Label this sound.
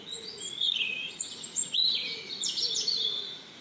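bird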